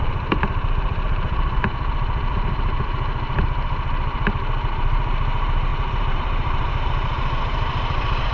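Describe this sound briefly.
Motorcycle engine idling steadily at an even pitch.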